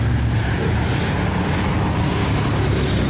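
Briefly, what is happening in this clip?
Electric locomotive's multi-tone horn sounding a quick string of short blasts, after a long stretch of steady low rumble.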